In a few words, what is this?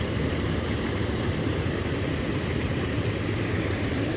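waterfall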